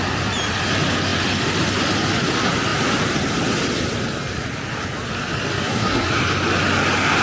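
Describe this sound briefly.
Ocean surf breaking and washing up on the beach.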